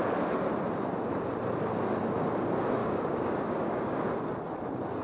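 Steady rush of wind over the microphone on a moving motorbike, with the bike's engine and road noise underneath.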